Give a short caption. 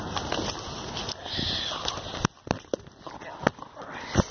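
Footsteps through grass and rustling, knocking handling noise from a phone being carried and swung, with scattered sharp clicks throughout.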